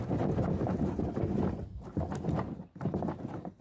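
Dry branches and twigs clattering and snapping as they are pushed down by hand into a plastic tub: quick runs of small knocks and cracks, with short pauses about two and three seconds in.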